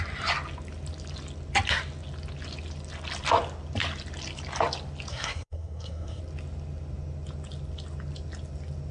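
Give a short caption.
A slotted spoon and fork stirring and tossing creamy fettuccine in a nonstick skillet.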